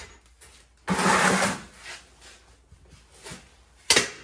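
Floor jack being worked under a tractor's rear axle to lift the wheel off the ground: a loud rattling scrape lasting under a second, a few light knocks, then one sharp metal clunk near the end.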